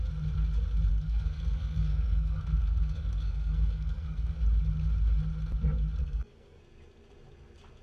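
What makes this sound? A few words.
boat engine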